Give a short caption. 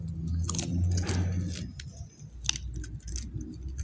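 A beagle chewing and crunching raw chicken breast bone: irregular sharp crunches and clicks of teeth on bone, with short pauses between bouts.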